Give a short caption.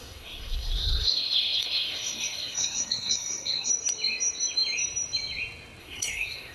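Garden birds singing and chirping in repeated high phrases, with several sharp clicks of scissors snipping snow pea pods off the vine.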